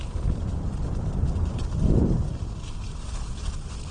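Electric scooter riding over a bumpy, leaf-covered dirt trail: a loud, steady low rumble of wind on a helmet-mounted microphone and tyres over rough ground, with scattered knocks and a louder surge about two seconds in.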